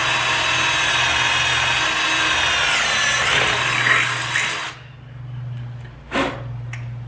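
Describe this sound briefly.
Cordless drill boring a hole through a steel door hinge into a solar panel's aluminium frame.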